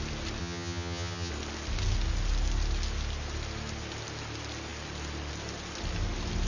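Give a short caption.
Steady heavy rain falling and pattering on surfaces.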